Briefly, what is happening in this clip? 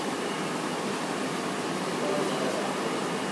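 UV curing conveyor machine running, its cooling fans giving a steady rushing noise with faint steady tones.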